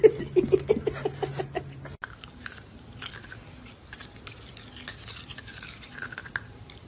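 For about the first two seconds, a quick run of short pitched sounds, about six a second, comes from two dogs tugging a plush toy. After a sudden cut, a dachshund chews on a toothbrush: teeth click and scrape irregularly on the plastic and bristles.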